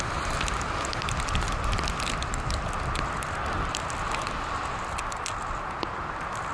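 Steady wash of breaking lake surf with wind rumbling on the microphone, plus scattered small clicks.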